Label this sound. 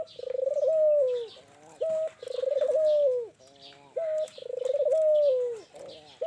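dove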